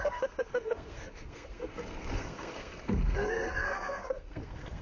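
Kayak paddles dipping and splashing in moving river water. A voice comes in quick repeated bursts in the first second, and a louder low rush with a voice starts about three seconds in.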